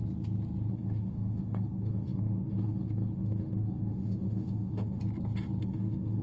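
Party boat's engine idling: a loud, steady low rumble that throbs evenly about three times a second, with a few faint clicks over it.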